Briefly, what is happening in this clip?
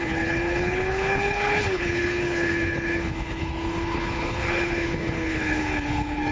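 Sport motorcycle engine at speed, with wind rushing past the bike.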